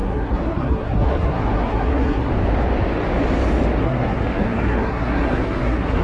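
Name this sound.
road traffic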